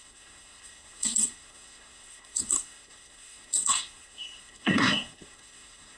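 Four faint computer mouse clicks, spaced about a second apart, each a quick press-and-release pair, over near silence.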